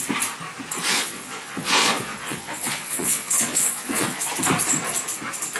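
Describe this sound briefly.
Two dogs, a Shiloh Shepherd and a Basset/Lab mix, play-wrestling: breathing, huffing and scuffling in irregular bursts.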